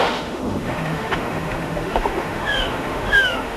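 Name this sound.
bird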